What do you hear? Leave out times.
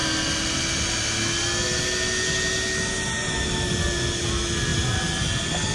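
Boat running under way, engine noise mixed with rushing water and wind.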